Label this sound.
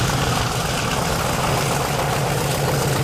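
diesel locomotive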